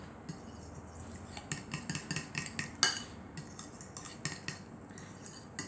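A fork beating eggs and grated Parmesan in a glass bowl, its tines clicking quickly and unevenly against the glass, with a few brief lulls and one sharper clink about three seconds in.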